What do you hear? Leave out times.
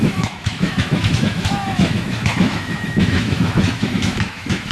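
Harnessed artillery horses moving in place: an irregular run of clinks and knocks from their tack and hooves over a steady low rumble.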